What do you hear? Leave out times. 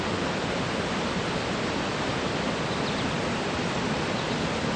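Steady rushing outdoor noise.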